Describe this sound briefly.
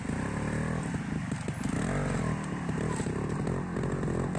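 Trials motorcycle engine ticking over with small throttle blips.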